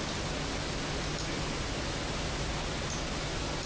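Steady background hiss of the recording with no speech, an even noise floor.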